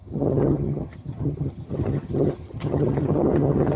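Wind buffeting the microphone outdoors: a low, uneven rumble that starts just after the beginning and grows stronger in gusts toward the end.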